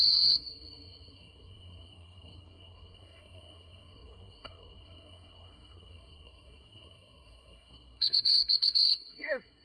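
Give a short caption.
Dog-training whistle blown by the handler.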